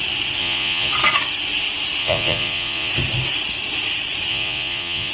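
Fried keema (minced meat in oil and masala) sizzling steadily in a non-stick frying pan, with a few short knocks from a wooden spatula about one, two and two and a half seconds in.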